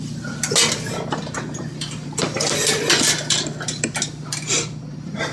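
Cups and dishes clinking and knocking on a tabletop as they are handled and set down. A sharp knock comes about half a second in, then a quick run of clinks a little later.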